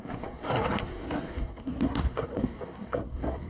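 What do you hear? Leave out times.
A dog's metal tie-out chain rattling and dragging on a wooden deck as the dog moves about, in irregular bursts of jingling and clinking.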